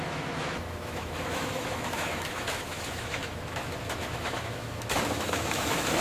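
Scrap-metal shredder running with a steady low drone and a dense rattle of crunching, clattering metal as cars are dropped into it. The crunching grows louder about two-thirds of the way through.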